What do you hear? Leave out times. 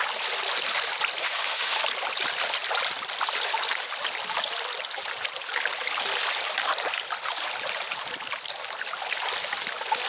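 Water lapping and trickling close against a moving kayak, a steady splashy hiss with scattered small drips and clicks.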